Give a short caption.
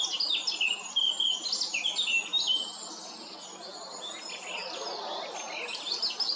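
Male Eurasian blackcap singing: fast, varied warbling phrases of high notes following one another.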